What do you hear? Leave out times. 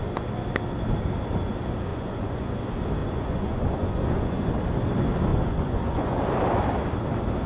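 Steady machinery noise from cargo-handling equipment aboard a ship discharging cargo.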